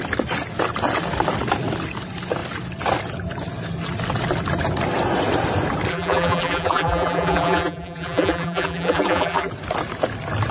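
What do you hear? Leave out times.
Dry block of red soil crumbled by hand into a basin of water: a steady crunchy crumbling, with crackles and splashing and sloshing as lumps drop into the water. It rises and falls in loudness, with short lulls between handfuls.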